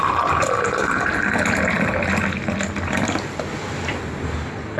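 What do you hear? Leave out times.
Boiled water poured from a stainless-steel kettle into a drinking glass, the pitch of the pour rising as the glass fills.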